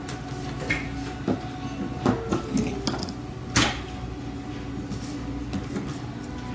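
A sheet of cardboard handled on a wooden table: scattered rustles and scrapes, with a sharp tap about three and a half seconds in as it is laid flat.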